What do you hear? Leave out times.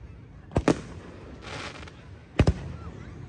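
Aerial firework shells bursting: a string of sharp bangs, some in quick pairs, over a low rumble.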